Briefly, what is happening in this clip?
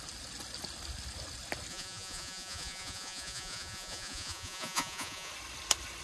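Liquid pouring and trickling, with a few sharp clinks of utensils and metal, over steady chirping of crickets.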